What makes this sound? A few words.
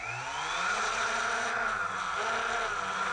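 drone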